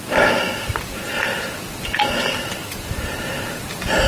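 A person breathing audibly through the nose, about one faint, slightly whistly breath a second, with a small click near the middle.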